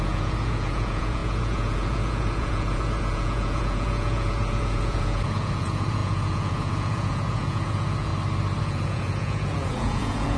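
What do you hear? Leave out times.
Engine of an XCMG XZ420E horizontal directional drilling rig running steadily.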